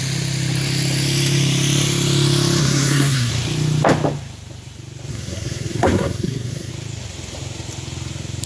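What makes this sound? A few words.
tractor engine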